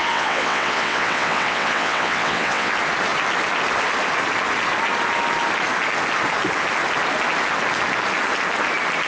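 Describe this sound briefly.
Large crowd applauding steadily.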